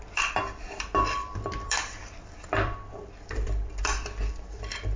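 Frozen banana chunks dropping into a glass blender jar, making a string of irregular hard clinks and knocks against the glass and blades, some with a short ring.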